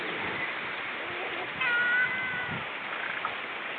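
A bird gives a short, high mewing call about two seconds in, its pitch falling slightly, over a steady hiss of wind and small waves washing on a pebble shore; a fainter call follows near the end.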